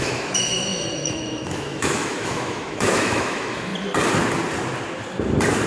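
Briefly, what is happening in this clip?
Badminton doubles rally.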